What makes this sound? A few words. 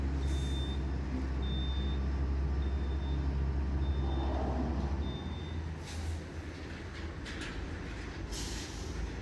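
concrete mixer truck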